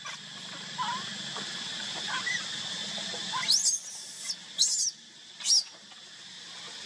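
Baby macaque crying: a few soft whimpers, then about three and a half seconds in, three shrill, very high screams in quick succession, over a steady high drone.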